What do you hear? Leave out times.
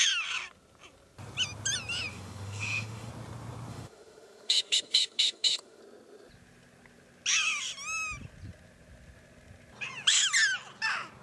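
Prairie dogs calling: sharp, chirping barks, singly and in quick runs of about five.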